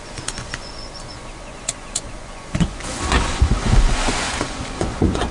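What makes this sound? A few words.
gear handling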